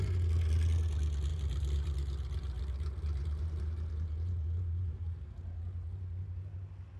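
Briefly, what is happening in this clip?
A vehicle engine.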